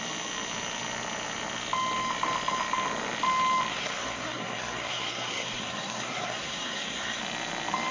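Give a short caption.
EH Scott RCH Navy tube receiver hissing with static while picking up a Morse code signal.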